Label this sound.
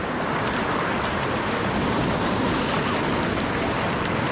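ocean waves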